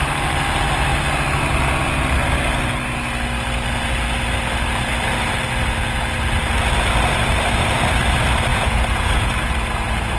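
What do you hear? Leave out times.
Open-cockpit ultralight aircraft in flight: its engine running steadily under a rush of wind on the microphone.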